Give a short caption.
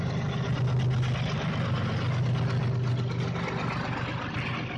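Freight train passing close by.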